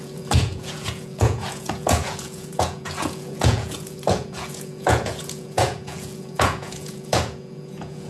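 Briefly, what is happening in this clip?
Soft sfenj yeast dough being beaten by hand.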